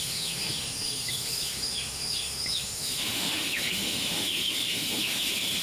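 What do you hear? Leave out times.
A flock of chickens cheeping and clucking in a dense stream of short high calls.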